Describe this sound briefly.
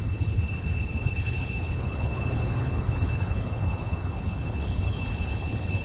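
Intermodal freight train with auto racks rolling past: a steady low rumble of wheels on rail, with thin high squeals coming and going.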